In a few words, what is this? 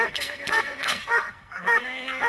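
dog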